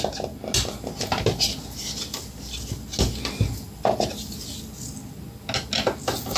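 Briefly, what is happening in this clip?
Plastic parts of a laser-printer imaging drum unit clicking and knocking as it is unscrewed and pulled apart by hand: scattered sharp taps and clacks at irregular intervals, with short clusters of louder knocks as parts are separated and set down on the table.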